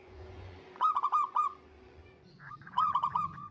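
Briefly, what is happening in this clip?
Zebra dove (perkutut) cooing with a big voice.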